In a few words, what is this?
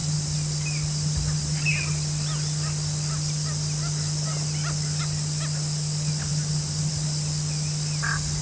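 bird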